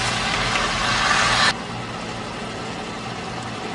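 Chicken stock pouring into a hot skillet of browned ground beef and tomato sauce, sizzling loudly; the sizzle cuts off suddenly under two seconds in, and a quieter steady hiss follows.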